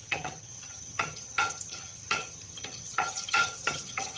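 Whole spices (cardamom, cinnamon, bay leaf, cloves) frying in hot oil in a karahi while a wooden spatula stirs them. There is a string of about ten sharp, irregular clicks and taps over a faint sizzle.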